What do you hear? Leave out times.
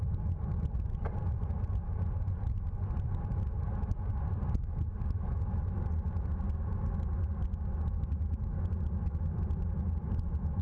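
Steady wind rumble on the microphone of a camera riding on a racing bicycle at speed, with road and tyre noise underneath.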